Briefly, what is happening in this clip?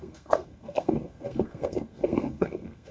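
A cane corso chewing and crunching a crumbly cake.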